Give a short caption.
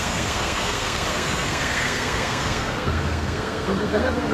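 Steady rush of falling water from artificial waterfalls, with faint voices.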